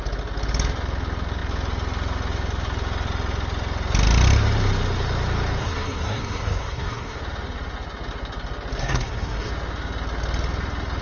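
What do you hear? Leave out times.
An engine running and revving.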